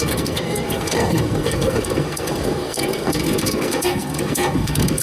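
Hand work on plastic water pipe at a pump: irregular light clicks and knocks of a hand tool and grey PVC pipe being handled and fitted.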